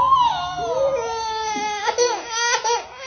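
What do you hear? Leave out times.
Baby crying: a long wavering wail.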